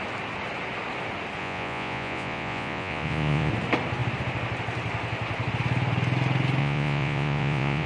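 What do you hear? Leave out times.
Steady rain falling on wet pavement, with a couple of sharp drip-like ticks.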